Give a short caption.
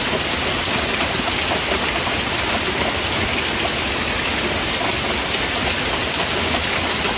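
Steady rain falling, a dense, even patter of drops with no let-up.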